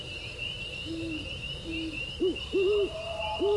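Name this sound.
owl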